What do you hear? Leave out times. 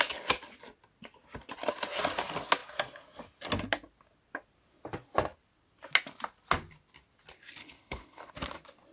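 An action figure's cardboard window box being opened by hand: a fingernail picking at the tape seals with scattered clicks and taps.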